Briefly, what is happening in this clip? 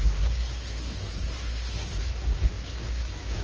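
Heavy rain pelting a moving car's windshield and roof, heard from inside the cabin, over a steady deep rumble of the car driving on the flooded road.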